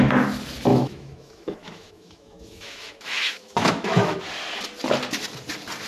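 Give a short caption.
Kitchen prep on a wooden board: a wooden rolling pin rubbing and rolling over floured dough in rough strokes.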